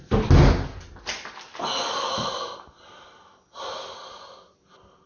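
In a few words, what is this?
freezer drawer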